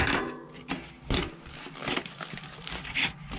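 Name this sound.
bicycle pump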